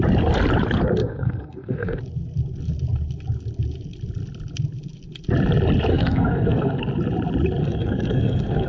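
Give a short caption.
Scuba regulator breathing recorded underwater.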